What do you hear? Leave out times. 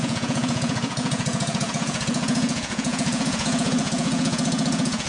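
Freshly rebuilt Briggs & Stratton 5 hp single-cylinder flathead engine with an exhaust header, running on its first test fire after the rebuild.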